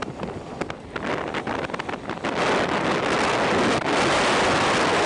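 Wind rushing over the microphone of a moving motorcycle, a steady noise that grows louder about two and a half seconds in.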